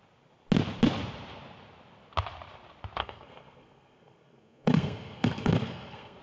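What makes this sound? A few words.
fireworks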